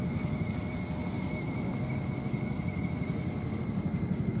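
RC model cruiser's brushless motor running at a steady cruising speed, heard as a thin, even high whine over a low, steady outdoor rumble.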